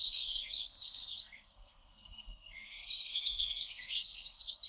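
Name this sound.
songbirds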